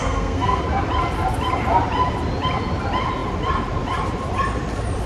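A dog barking in a quick series of short yips, about two a second.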